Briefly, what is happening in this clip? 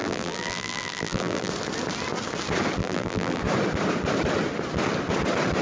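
Aerial fireworks going off in a continuous barrage.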